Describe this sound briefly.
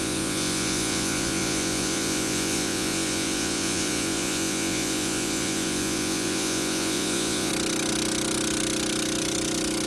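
Water tanker truck's engine and pump running steadily at constant speed with a fast, even rattle, feeding a hose that sprays water onto the road.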